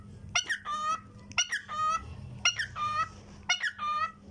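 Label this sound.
cockatiel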